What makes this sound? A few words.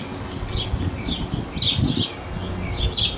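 bird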